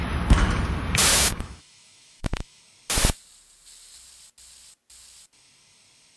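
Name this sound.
soccer ball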